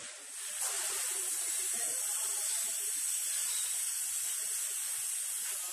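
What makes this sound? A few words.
compressed air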